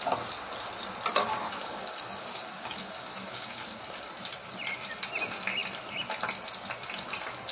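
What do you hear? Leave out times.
Potato sticks frying in hot oil in a pan, the first fry at medium heat: a steady, dense sizzle.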